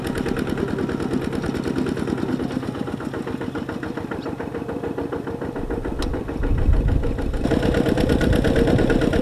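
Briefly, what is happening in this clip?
Single-cylinder diesel engine of a two-wheel walking tractor running steadily with an even chugging pulse while it pulls a plow through mud.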